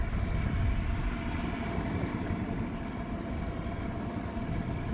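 Boat engine running steadily at trolling speed, with a faint steady whine over a rough low rumble of wind and water.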